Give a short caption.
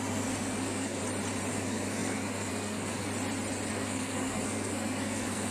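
Diesel engine of a railway track compaction (tamping) machine running steadily at a constant speed, a loud even hum.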